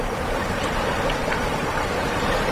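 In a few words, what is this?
ambient noise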